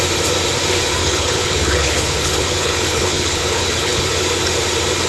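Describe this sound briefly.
Steady background hum and hiss of room tone, like a running fan or air conditioner.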